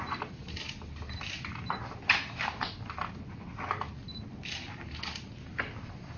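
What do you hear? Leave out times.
Sheets of paper rustling and being handled on a table while documents are signed, with scattered sharp clicks and taps.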